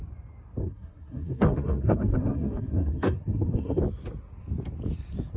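Wind rumbling on a handheld camera's microphone, with a run of knocks and rustles from handling the camera in the middle.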